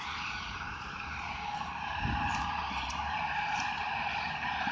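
Excavator-mounted harvester processor working, its engine and hydraulics running with a steady whine, slightly louder from about two seconds in.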